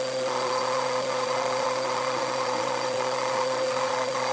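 Toy handheld vacuum cleaner running with a steady, even hum.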